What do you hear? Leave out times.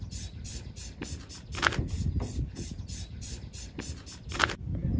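Steady, evenly spaced footsteps on a brick-paved path, each step a short scuff, with low rumbling handling noise.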